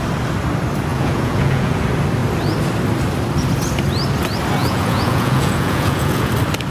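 Street traffic: cars and motorcycles running along a city road, a steady rumble. A few short, high, rising chirps come about halfway through.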